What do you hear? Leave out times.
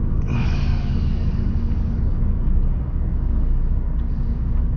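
Inside a truck cab on the move.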